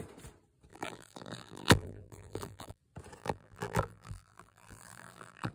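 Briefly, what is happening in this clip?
A cardboard box being handled and opened on a metal mesh table: irregular scraping, rustling and sharp knocks.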